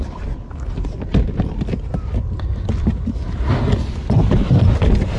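Footsteps and handling knocks as a plastic folding storage box is carried and loaded into a car's trunk: scattered clicks, a sharp knock about a second in, and a cluster of thuds near the end as the box is set down on the trunk mat.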